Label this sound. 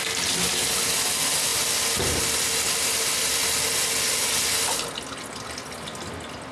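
running water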